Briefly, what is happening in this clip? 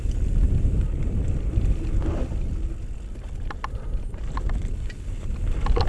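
Wind rumbling on a helmet-mounted action camera's microphone, with clattering knocks and clicks from a mountain bike riding down a rough dirt trail.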